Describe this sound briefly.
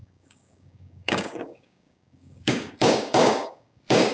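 Small hammer tapping a zipper bottom stop flat onto a metal zipper's teeth on a workbench, crimping the stop closed.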